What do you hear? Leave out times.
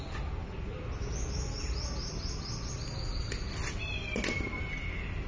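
Birds calling outdoors.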